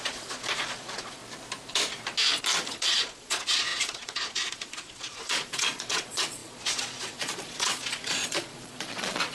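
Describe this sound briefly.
Manual office typewriters clacking in irregular runs of keystrokes, with paper being handled.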